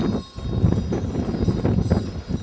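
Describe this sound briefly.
Gusts of wind buffeting the microphone in an uneven low rumble.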